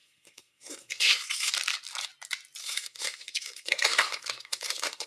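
A 2015-16 Upper Deck Series 2 hockey card pack's wrapper being torn open and crinkled by hand: a dense run of crackling rustles starting about a second in.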